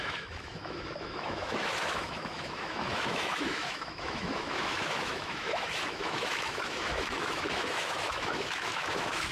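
Water swishing and splashing in repeated strokes, roughly one a second, as someone moves through shallow swamp water.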